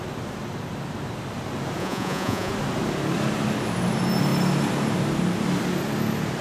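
Yellow Line monorail train running past: a steady rumble with a low hum that builds from about two seconds in to its loudest around four to five seconds in, then eases slightly.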